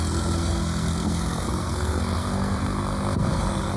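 Aerial fireworks shells bursting: a few sharp booms, the loudest about three and a half seconds in, over a steady low engine-like drone.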